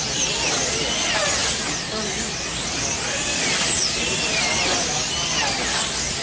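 Wing-class slot cars racing on a large multi-lane track: their electric motors whine in repeated rising and falling sweeps, one every second or so, over a steady hum of cars and room noise.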